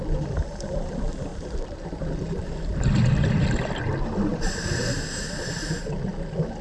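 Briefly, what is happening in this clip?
A scuba diver breathing through a regulator underwater. Each breath in is a hiss through the demand valve, and each breath out is a bubbly rumble of exhaust bubbles.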